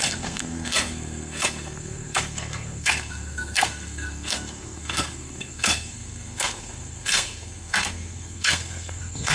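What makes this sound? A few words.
tool strikes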